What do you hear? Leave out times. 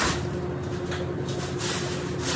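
Plastic grocery bags of vegetables being handled on a stone kitchen counter.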